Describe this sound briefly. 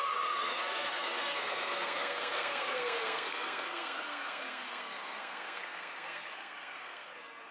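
Male eclectus parrot whistling in short warbling phrases over the steady whine of an appliance motor.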